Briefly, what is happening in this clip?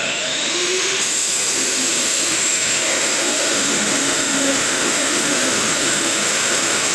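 Large electric meat-and-bone grinder running, loud and steady, grinding raw bones and meat trimmings into mince.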